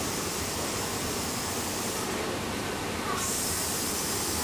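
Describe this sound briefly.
Steam engine of a paddle steamer running slowly, its crankshaft turning, giving a steady mechanical rumble and clatter.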